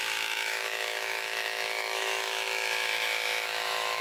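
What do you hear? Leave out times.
Electric dog grooming clipper running with a steady buzz while shaving down a dog's leg and foot.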